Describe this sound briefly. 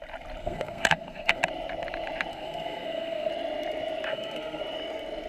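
Underwater sound picked up through a camera's waterproof housing.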